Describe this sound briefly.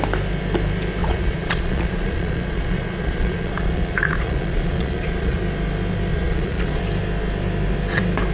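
Steady low mechanical hum, with scattered light clicks and taps as a plastic ice cube tray of ice is handled.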